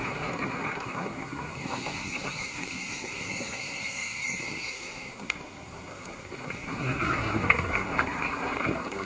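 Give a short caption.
Scuba diver breathing through a regulator, heard underwater.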